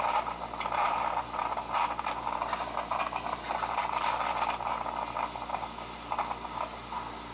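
Typhoon-force wind blowing steadily, with a dense, irregular clattering and rattling through it.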